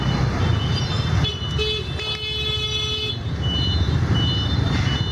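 Motorbike engines running in a crowded alley, with a horn sounding for about a second and a half midway. Short high beeps repeat throughout.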